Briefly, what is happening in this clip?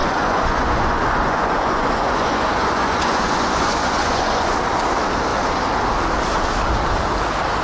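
Steady traffic noise with a low, gusting wind rumble on the microphone.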